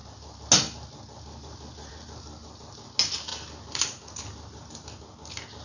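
Cookware and utensils knocking together: one sharp knock about half a second in, then a few lighter clinks a few seconds later, over a faint low hum.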